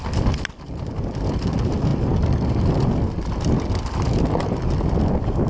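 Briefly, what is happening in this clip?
Mountain bike riding fast down a rough dirt trail: tyres rumbling over the ground and the bike rattling and knocking over bumps, with wind buffeting the microphone.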